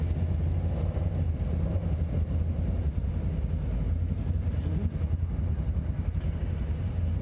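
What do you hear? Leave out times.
Can-Am Outlander 1000 ATV's V-twin engine idling steadily, heard up close from the machine itself.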